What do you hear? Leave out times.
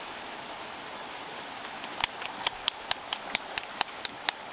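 Hands patting corn masa into tortillas.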